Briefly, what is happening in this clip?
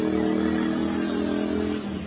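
A motor vehicle's engine going by.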